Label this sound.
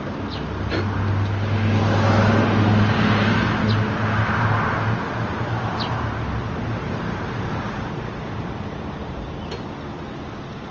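timber truck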